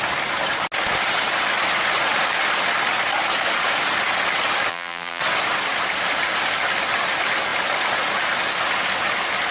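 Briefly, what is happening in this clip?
Heavy rain falling steadily in a dense, even hiss.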